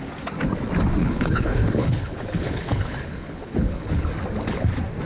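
Wind buffeting the microphone on an open boat, with water splashing at the hull in irregular low thumps; a sharper knock a little before the end.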